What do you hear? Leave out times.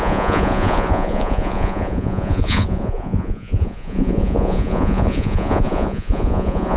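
Wind buffeting the microphone over the rumble and crunch of a downhill mountain bike's tyres on loose, sandy dirt and stones.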